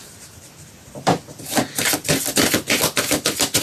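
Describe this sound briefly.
Tarot cards being handled by hand: a few light card clicks.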